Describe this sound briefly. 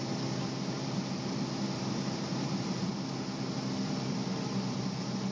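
Small single-engine propeller airplane's piston engine and propeller droning steadily, heard from inside the cockpit.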